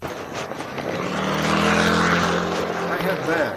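A low, steady engine drone that builds to its loudest about one and a half seconds in and then fades, after a brief silent dropout at the start.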